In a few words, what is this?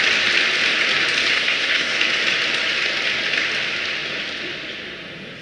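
applause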